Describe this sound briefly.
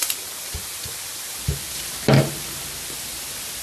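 Mostly quiet handling of construction paper cutouts being pressed onto a collage, with a few faint taps and clicks.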